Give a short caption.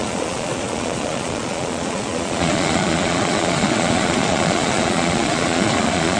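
Stream water rushing over rocks: a steady rush of noise.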